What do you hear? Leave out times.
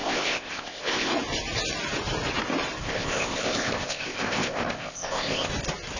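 Palm fronds rustling and crackling as they are carried and handled, a dense run of many small crackles.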